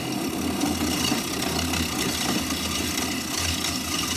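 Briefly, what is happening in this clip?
Turning tool cutting a spinning red oak blank on a wood lathe: a run of short cuts broken by brief pauses as the tool comes off the wood.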